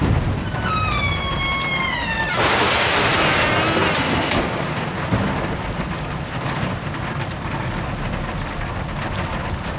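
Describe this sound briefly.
Steady rain through a thunderstorm: a low rumble starts.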